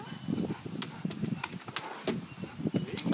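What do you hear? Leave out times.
A dog snorting and huffing in repeated short bursts, with sharp clicks scattered among them.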